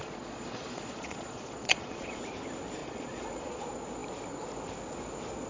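Crickets chirping in a steady, high, unbroken trill over a faint even hiss, with a single sharp click about one and a half seconds in.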